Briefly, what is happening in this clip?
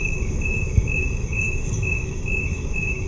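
A cricket chirping, slowed to half speed.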